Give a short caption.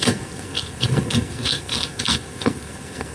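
Light clicks and taps of a nut driver working screws and plastic parts as a 3D-printed Caliburn blaster's back plate is taken off.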